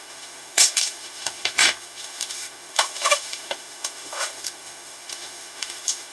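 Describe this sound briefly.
Steel scissors snipping the tails off plastic cable ties, a series of sharp, irregularly spaced snips.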